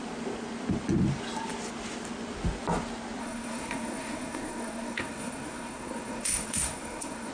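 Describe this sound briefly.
A few dull knocks as the Weihrauch HW85/HW95 action is handled out of its wooden stock.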